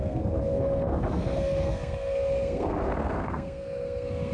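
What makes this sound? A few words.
wind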